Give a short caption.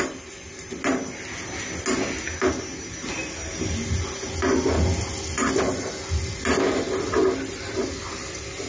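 A steel spoon scraping and clinking against a metal kadai, turning lumps of asafoetida frying in a little oil, with faint sizzling. The clinks come irregularly, about ten in all.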